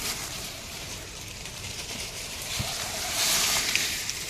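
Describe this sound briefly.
Leaves and tall stalks rustling in a few bursts as someone pushes through gourd vines and millet plants on foot, with a couple of soft footfall thumps.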